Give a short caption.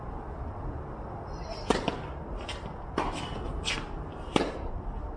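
Tennis ball being hit and bouncing during play: a series of sharp pops.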